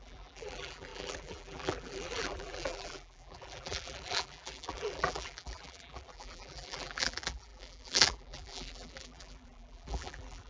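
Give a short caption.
Padded nylon rifle carrier being handled.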